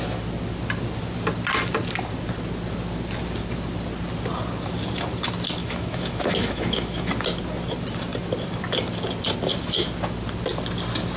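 Close-miked eating sounds as king crab meat dipped in melted cheese sauce is bitten and chewed: soft chewing with scattered short clicks, over a steady low hum.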